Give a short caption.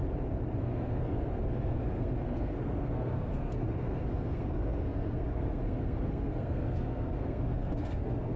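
Steady cabin noise of a car driving along a highway: engine and road noise blended into an even low drone.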